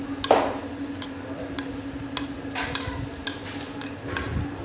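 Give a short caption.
Metal spoon clinking and scraping against a plate during eating: a series of about eight sharp separate clicks.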